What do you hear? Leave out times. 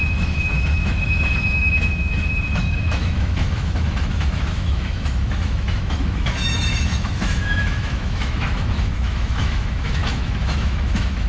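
Freight train cars (tank cars and hoppers) rolling past with a steady low rumble and the clicking of wheels over rail joints.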